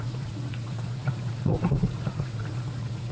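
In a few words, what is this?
pouring oil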